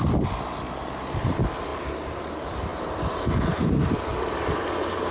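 John Deere 6430 tractor engine running steadily in the distance as it approaches hauling a load of bales, with irregular low rumbling bursts over it.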